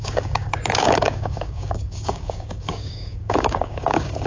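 Foil-lined freeze-dried meal pouch crinkling as it is held open, with a plastic spork stirring and scraping the rehydrated food inside. The loudest rustle comes about half a second in, and another run of crinkles comes near the end.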